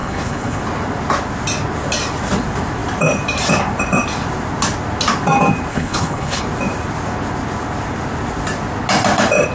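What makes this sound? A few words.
pan and utensil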